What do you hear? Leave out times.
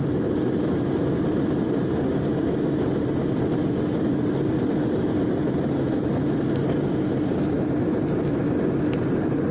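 Steady roar of a Boeing 737 jet airliner's engines and rushing air, heard from inside the cabin during the climb-out. The sound is even throughout.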